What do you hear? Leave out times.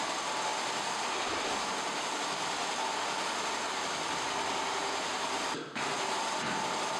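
Backpack sprayer spraying disinfectant.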